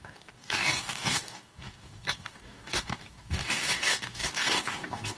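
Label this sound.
card pack wrapper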